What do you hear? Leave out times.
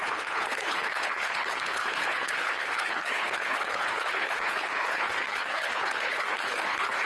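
Large audience applauding, dense steady clapping that holds at an even level throughout.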